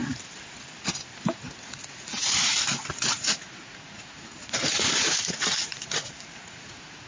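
Footsteps and rustling in dry leaf litter, in two bunches of short crackling crunches, as a person moves about among felled logs.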